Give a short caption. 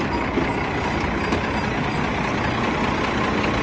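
Rear-loading garbage truck's engine running steadily.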